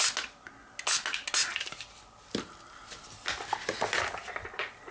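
A handful of quick squirts from a water spray bottle, then plastic clatters and knocks as the salad spinner's lid is handled and fitted on, with the loudest knock near the end.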